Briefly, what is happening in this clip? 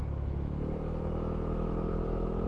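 Sport motorcycle engine running at riding speed, heard from the rider's own bike.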